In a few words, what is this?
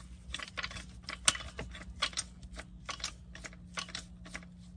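metal tools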